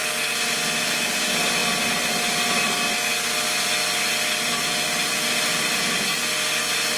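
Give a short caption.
Belt grinder grinding a steel sword cross-guard.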